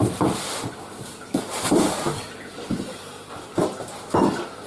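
Footsteps and shuffling on a hard floor: a few irregular thumps, some with a light scuff.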